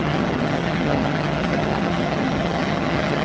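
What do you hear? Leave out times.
Freight train of autorack cars rolling past: a steady, loud noise of steel wheels running on the rails.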